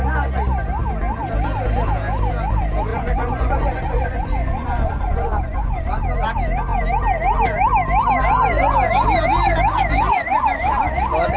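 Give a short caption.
Several emergency-vehicle sirens sounding a fast yelp.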